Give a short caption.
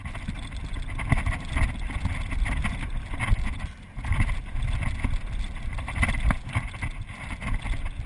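Mountain bike running fast down a dirt and gravel trail: a continuous rough rumble of tyres over loose stones, with frequent knocks and rattles from the bike over bumps and wind on the action camera's microphone.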